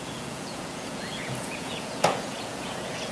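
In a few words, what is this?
ambience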